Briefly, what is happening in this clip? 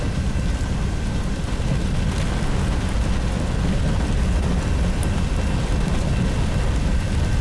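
Heavy thunderstorm rain on a car, heard from inside, with a freight train's cars rolling past and a steady low rumble.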